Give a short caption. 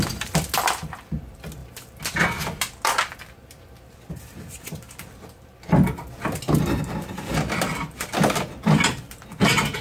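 Irregular metal knocks, clanks and scrapes as a Mazda MX-3's rear coil-spring strut assembly is worked loose and pulled out of the wheel well.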